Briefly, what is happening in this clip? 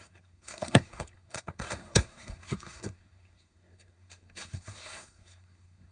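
Scissors cutting through the packing tape on a cardboard box, in several tearing, scraping passes with a few sharp snips, with short pauses between them.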